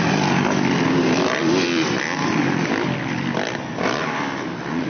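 Motocross bike engines racing, revving up and down in pitch, with more than one bike heard at once.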